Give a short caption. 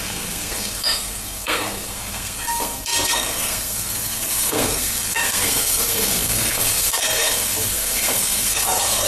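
A metal ladle stirring sliced potatoes and fenugreek leaves frying in an aluminium pot, clinking and scraping against the pot in quick runs over a steady sizzle.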